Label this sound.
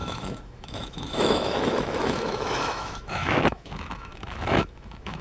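clothing rustle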